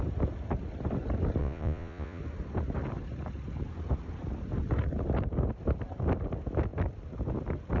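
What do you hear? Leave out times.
Wind buffeting the microphone over the steady running of a small vintage farm tractor's engine.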